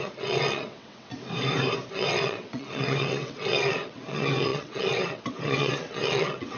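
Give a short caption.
Whetstone on a guided-rod sharpening system grinding the edge of a Chinese chef's knife with a VG10 steel blade.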